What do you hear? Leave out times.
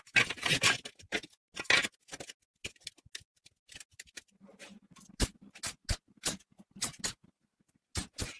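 Steel tube pieces being handled and knocked on a steel workbench, with clusters of short crackling bursts from tack-welding the frame. The sounds come in separate short spells with dead silence between them.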